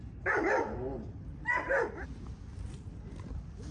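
Two loud, close animal calls about a second apart, each with a double peak.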